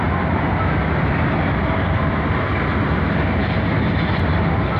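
Steady rumbling noise of a vehicle in motion.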